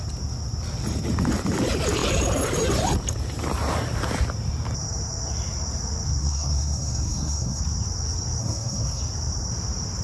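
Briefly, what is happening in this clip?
A steady, high-pitched insect chorus that keeps going without a break.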